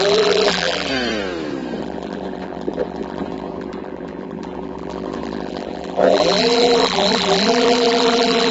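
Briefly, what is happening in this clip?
Husqvarna 346XP two-stroke chainsaw at full throttle cutting through a dead tree trunk, its pitch sagging and recovering again and again as the chain bites into the wood.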